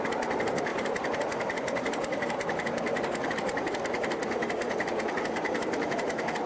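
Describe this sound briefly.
1-inch scale live-steam 0-4-0 switcher locomotive running along the track with the train, a steady, rapid mechanical clatter that holds unchanged throughout.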